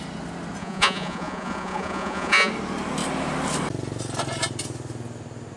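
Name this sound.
diesel engine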